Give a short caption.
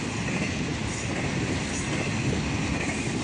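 Double-stack container well cars of a long intermodal freight train rolling past at trackside: the steady, loud running noise of steel wheels on the rails, unbroken throughout.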